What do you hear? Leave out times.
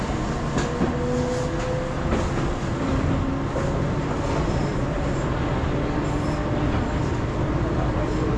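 Electric train running, heard from on board: a steady rumble of wheels on the rails.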